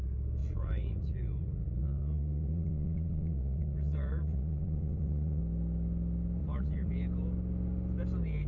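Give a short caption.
Engine and road noise inside a moving vehicle's cabin.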